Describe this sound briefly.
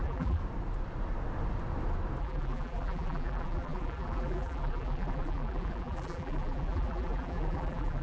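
Steady tyre and wind noise inside an electric Tesla Model X cabin at freeway speed, a low even rumble with no engine sound.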